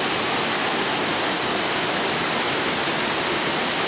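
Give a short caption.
Whitewater river rapids rushing over rocks: a steady, even rush of water.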